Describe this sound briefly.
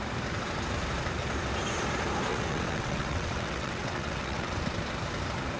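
Steady outdoor vehicle noise: a low rumble of traffic with a lorry's engine running.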